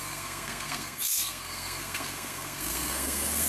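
Diesel engine of an Iveco rubbish truck running as it pulls past, with a short sharp air-brake hiss about a second in. Near the end the engine's low rumble grows stronger as it moves off.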